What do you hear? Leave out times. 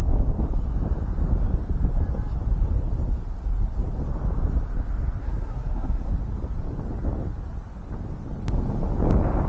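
Wind buffeting the microphone: a loud, low gusting noise that swells and eases throughout.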